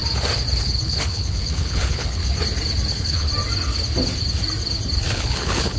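Crickets trilling steadily at night, a continuous high-pitched pulsing chorus, with a few faint clicks of kitchenware handling and a short rustle near the end.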